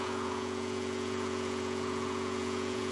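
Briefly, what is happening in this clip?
Mercedes-AMG One's turbocharged 1.6-litre V6 idling steadily at a standstill, an even, unchanging drone.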